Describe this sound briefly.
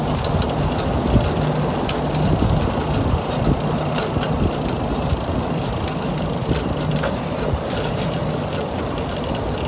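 A bicycle rolling along a rough, gravelly asphalt path: steady tyre and road noise with scattered light rattles and clicks from the bike.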